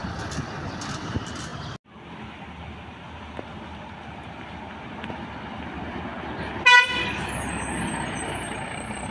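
Tour buses' engines running as they pull past. About six and a half seconds in comes one short, loud toot of a bus horn.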